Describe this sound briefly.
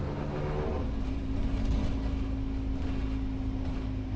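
Interior of a Metroline single-deck bus on the move: engine and drivetrain drone with tones that shift as it changes speed, plus road noise and occasional knocks and rattles from the body.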